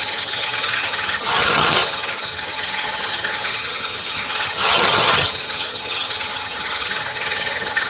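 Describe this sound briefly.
Belt grinder running with a metal sword hand guard pressed against the belt, a steady abrasive grinding as the guard is ground clean of rust.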